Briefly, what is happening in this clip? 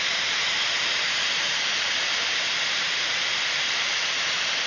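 Vacuum cleaner running steadily: an even rush of air with a faint high motor whine.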